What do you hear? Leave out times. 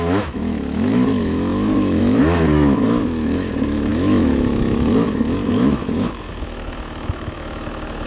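Dirt bike engine being ridden hard, its pitch rising and falling again and again with the throttle.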